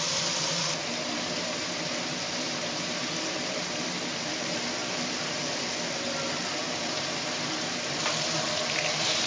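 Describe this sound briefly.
Steady mechanical hum with a loud hiss over it. The mix changes abruptly several times.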